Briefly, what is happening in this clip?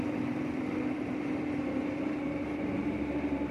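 Ship's anchor windlass running, the anchor chain rumbling steadily with a constant hum.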